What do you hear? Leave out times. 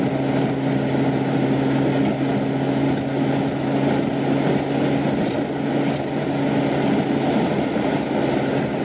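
Car driving at steady speed, heard from inside the cabin: a steady engine hum over tyre and road noise.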